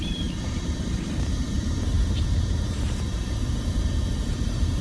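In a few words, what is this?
rumble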